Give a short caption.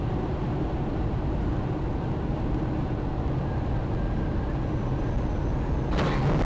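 Car driving at highway speed, heard from inside through a dashcam microphone: loud, steady road and engine noise.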